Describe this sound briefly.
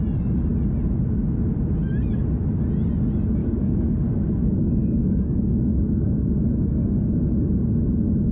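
Loud steady rumble of an Airbus A330-300 rolling along the runway just after touchdown, heard in the cabin over the wing.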